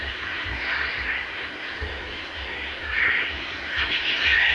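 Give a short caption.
Birds calling: scattered short calls.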